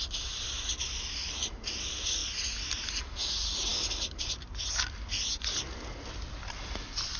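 Aerosol spray-paint can hissing as black lines are sprayed, in a run of long bursts with several brief stops where the nozzle is let go between strokes.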